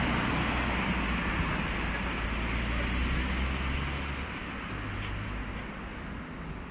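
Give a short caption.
City street traffic: a passing vehicle's engine hums low over the general traffic noise.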